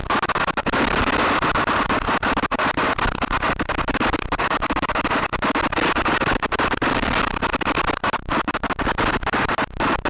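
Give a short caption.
Off-road dirt bike ridden on a dirt trail, its engine mixed with heavy wind and bump noise on the mounted camera's microphone, loud and distorted throughout.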